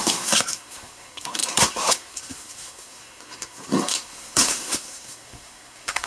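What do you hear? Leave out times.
A cardboard shipping box being opened by hand: packing tape cut with a knife and torn, with cardboard rubbing and crinkling and scattered sharp knocks, coming in bouts with short pauses.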